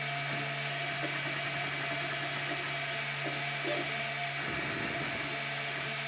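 MakerBot Replicator 2 3D printer running mid-print: its stepper motors whir in short tones that change pitch every fraction of a second as the extruder head moves back and forth, over a steady hum.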